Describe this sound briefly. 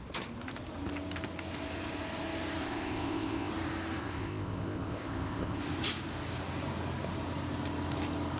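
Diesel engine of a Sterling LT7500 rear-loader garbage truck revving up and holding high and steady while the Heil PakMor packer cycles.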